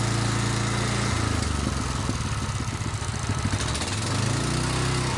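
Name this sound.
small engine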